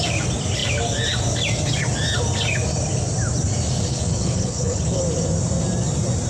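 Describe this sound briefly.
Steady high insect trill.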